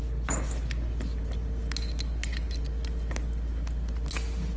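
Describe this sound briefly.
Scattered small clicks and clinks of hard objects being handled while working on a fishing-net handle, a handful in all.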